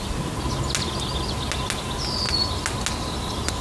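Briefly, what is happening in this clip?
A small wood fire crackling.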